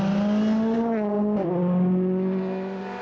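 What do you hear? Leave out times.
Rally cars driving hard past at speed, one after another, engines revving high. The engine pitch climbs through the gears and swoops down sharply as each car passes close by.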